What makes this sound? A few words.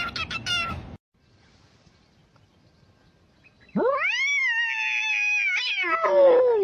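cockatiel, cat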